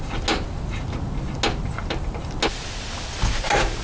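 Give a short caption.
Screwdriver clicking and ticking as it backs out the screws holding a plastic RV air-conditioner shroud, a series of short sharp clicks.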